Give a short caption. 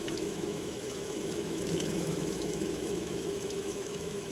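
Water pouring steadily from the fill inlet of a Hotpoint HTW240ASKWS top-load washer into the stainless basket as the tub fills for the rinse.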